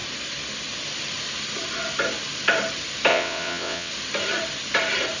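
Onions, garlic and grated carrot sizzling steadily in oil in a frying pan, with a utensil stirring and scraping against the pan in several short strokes from about one and a half seconds in.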